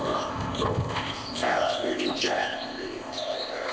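A basketball being dribbled on a hardwood court, with players' voices calling out faintly.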